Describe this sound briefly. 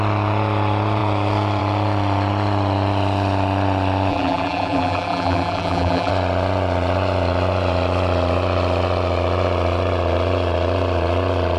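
Case IH Puma tractor's six-cylinder diesel engine running hard under full load while pulling a weight-transfer sled.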